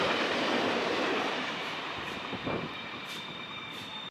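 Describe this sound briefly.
Car-carrier freight wagons loaded with vans rolling past close by.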